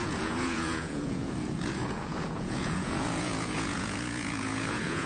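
Motocross racing motorcycles in the MX1 class racing past, their engines revving up and down as the riders accelerate through the turns.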